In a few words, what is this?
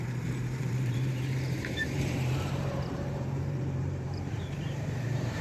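vehicle engine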